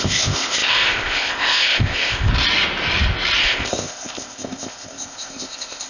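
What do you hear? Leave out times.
Homemade table saw's circular blade cutting through a wooden plank, its whine dipping in pitch again and again as the motor takes the load.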